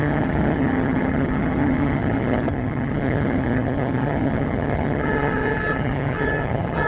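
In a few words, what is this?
traffic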